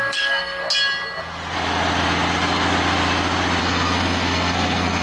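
Three short ringing clangs in the first second, then a vehicle engine starts running steadily at low speed with an even low drone.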